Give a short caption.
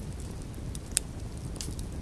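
Campfire burning with wood logs crackling, a steady run of irregular sharp pops and snaps over a low steady rumble, a few pops louder than the rest.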